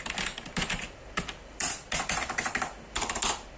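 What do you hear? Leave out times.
Trust GXT 830-RW Avonn gaming keyboard being typed on.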